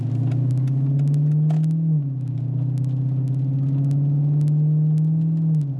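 Dodge Challenger SRT8's 392 Hemi V8 through a Flowmaster exhaust, heard from inside the cabin under hard acceleration. The engine note climbs, drops at an automatic upshift about two seconds in, climbs again and drops at a second upshift near the end.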